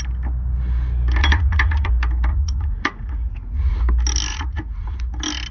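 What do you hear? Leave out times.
Ratchet handle clicking in bursts on a socket as a Reliant 850 OHV engine is turned over by hand at the crankshaft pulley. The engine turns with little resistance and nothing going clunk, so it is not seized.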